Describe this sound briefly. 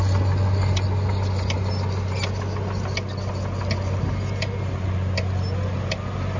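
Heavy earthmoving machinery at work: a large diesel engine running steadily with a deep hum, over many short sharp clicks and clanks.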